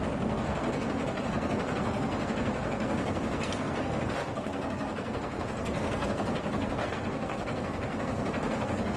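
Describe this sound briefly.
McNally Bharat jaw crusher running loud and steady, its jaws grinding and cracking hard iron-ore boulders in a rapid rattle.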